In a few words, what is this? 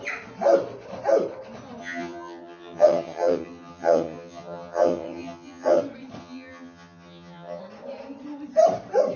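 dog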